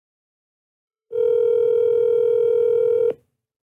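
Telephone ringback tone heard through the phone line: one steady ring of about two seconds, starting a little over a second in and cutting off cleanly, the sign that the called phone is ringing and has not yet been answered.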